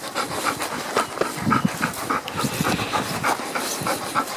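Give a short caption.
A black gundog panting quickly and rhythmically.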